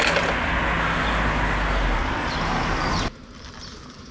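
Steady street traffic noise with a low rumble and a single click near the start, cutting off suddenly about three seconds in and leaving a much quieter background.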